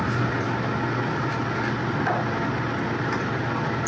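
A steady low hum under an even hiss, with no distinct event standing out.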